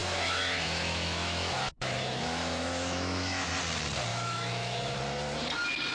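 Motorcycle engine running, its note holding and then shifting in steps, with a brief break in the sound about two seconds in.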